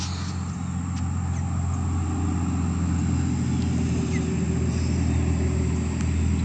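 An engine running with a steady low hum, growing louder over the first two seconds or so, then holding.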